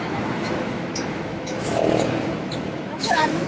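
Thin plastic bag crinkling in short bursts as papayas are put into it, over a steady background of outdoor street and market noise. A brief voice comes in near the end.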